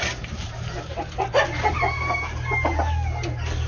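Chickens clucking and a rooster crowing, in short scattered calls through the middle. Plastic sheeting rustles briefly at the start.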